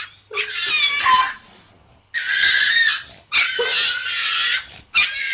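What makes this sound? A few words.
animal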